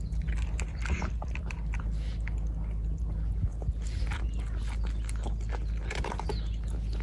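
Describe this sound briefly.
Cats crunching dry kibble mixed with wet food from a bowl: many small irregular chewing crunches.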